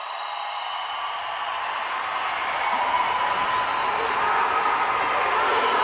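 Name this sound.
ambience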